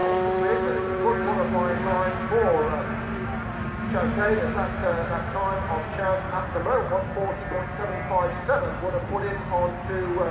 Castle Donington, UK - British Motorcycle Grand Prix 2002 ... 125 ...
British Motorcycle Grand Prix ... 125 qualifying ... one point stereo mic to minidisk ... commentary ... a young Danny Pedrosa with a second on the grid ..?
Derby, UK, 12 July 2002, 13:15